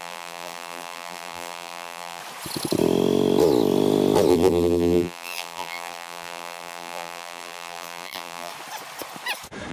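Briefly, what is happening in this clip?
Creek water running steadily over rocks, with scattered small knocks and clicks.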